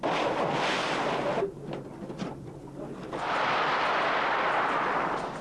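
A scuba diver in full gear plunges into the sea from a boat's side, with a sudden splash about a third of half a second in that runs on for about a second and a half. A rushing noise then swells and fades over about two seconds.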